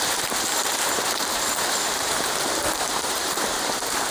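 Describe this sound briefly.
Steady rain falling: an even hiss, with scattered sharp clicks of single drops.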